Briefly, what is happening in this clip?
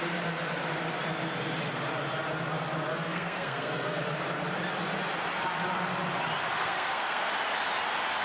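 Large stadium crowd of hurling supporters cheering after a score: a steady roar of many voices.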